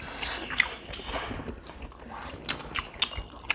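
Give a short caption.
Close-miked eating sounds: wet chewing and mouth noises, with many short, sharp clicks of chopsticks against food and dishes.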